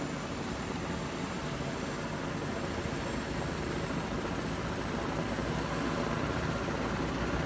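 Helicopter's turbine engine and main rotor running steadily, with a thin high turbine whine over the rotor noise, growing slightly louder toward the end.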